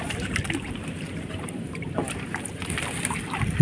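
Wind buffeting the microphone over a steady low rumble, with scattered knocks and rustles as a fishing net full of fish is hauled into a wooden boat; a louder thump near the end.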